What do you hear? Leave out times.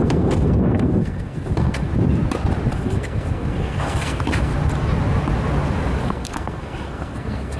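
Tennis balls struck by racquets in a clay-court rally.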